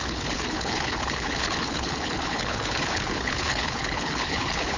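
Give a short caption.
Steady rush of wind on the microphone and rumble of hard wheels rolling on asphalt, from an engineless gravity racer coasting downhill at speed.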